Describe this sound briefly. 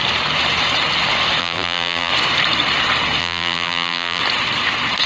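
A pan of chicken livers in adobo sauce and cream simmering on the stove.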